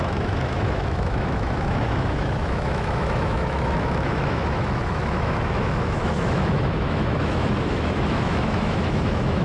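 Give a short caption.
Go-kart's small engine running under load as the kart laps the track, heard from on board. Its pitch drifts up and down with the throttle through the corners.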